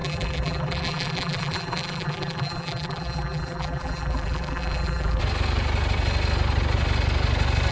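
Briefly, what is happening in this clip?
1975 International 574 tractor's engine idling steadily.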